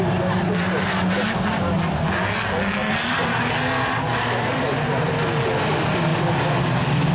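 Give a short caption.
Engines of several racing vans running hard together around a short oval track, a steady loud mix of engine noise with no break.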